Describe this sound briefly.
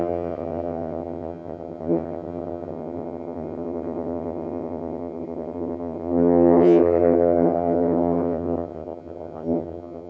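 Enduro dirt-bike engines idling and burbling at a start line, the nearest a KTM 250 EXC two-stroke.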